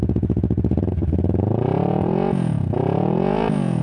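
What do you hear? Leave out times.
Kawasaki ER-6f (Ninja 650R) 649 cc parallel-twin, cold, idling and blipped through a series of throttle revs, each a quick rise and fall in pitch, through a dual IXIL under-engine exhaust.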